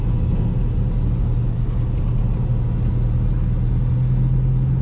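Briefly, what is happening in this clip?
Car cabin road noise while driving on a wet road: a steady low drone from the engine and tyres with an even hiss, and a low hum that swells and fades a few times.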